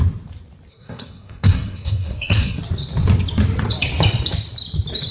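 Basketball play on a hardwood gym floor: a ball bouncing and sneakers squeaking, with a few separate thuds at first and then a busy, louder run of bounces and squeaks from about one and a half seconds in.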